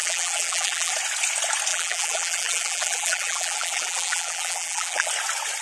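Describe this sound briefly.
Water cascading over stones in a small mountain stream: a steady rush of water, mostly high in pitch, with little deep rumble.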